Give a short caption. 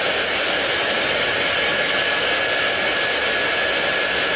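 Handheld hair dryer blowing steadily while drying wet hair.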